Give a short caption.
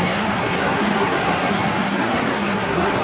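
Forklift engine running steadily while the forklift lifts and carries a heavy backhoe axle on its forks.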